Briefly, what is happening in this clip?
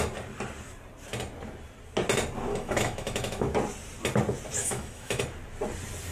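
Wooden paddle stirring and beating thick finger-millet dhido dough in a steel pot, with irregular knocks and scrapes against the pot's side.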